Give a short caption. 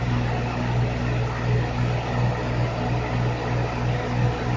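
Aquarium pump running: a steady low electrical hum with a slight regular wavering, over a soft even hiss.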